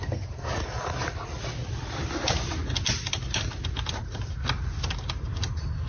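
Several sharp metallic clicks and taps as screws and a hand tool are handled against the fan shroud and its mounting, four of them bunched a little after the middle, a couple of fainter ones later, over a low steady hum.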